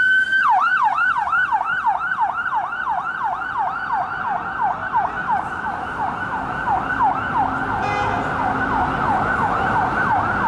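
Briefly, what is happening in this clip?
Police van siren winding up in a rising wail.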